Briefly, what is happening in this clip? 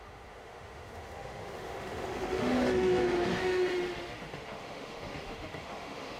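An EF64-1000 electric locomotive hauling a train of 24-series sleeper coaches passes at speed.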